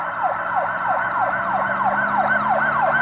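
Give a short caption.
Emergency-vehicle siren in a fast yelp pattern.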